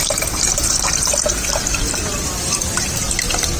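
Pulpy liquid of crushed garlic and onion steeped in water, poured from a plastic container through a mesh strainer: dense splashing and spattering at first, thinning to a lighter trickle with a few separate drips near the end.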